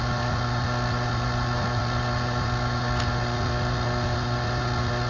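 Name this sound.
electric motor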